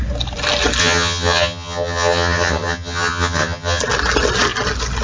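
Clear plastic bag wrapping crinkling and crackling irregularly as a plastic bowl is pulled out of it.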